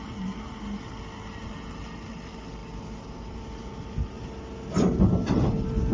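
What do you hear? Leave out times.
Steady hum of a vertical hydraulic straw baler's electric motor and pump running.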